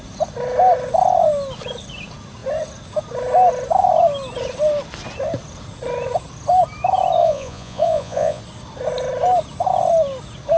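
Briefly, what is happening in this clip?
Dove cooing, a steady run of repeated low coos, with faint chirps of small birds above it.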